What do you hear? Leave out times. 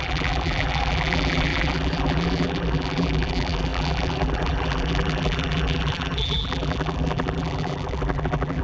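Steady engine and wind rumble of a motorcycle riding through city traffic.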